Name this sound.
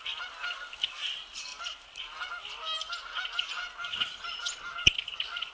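blackbird flock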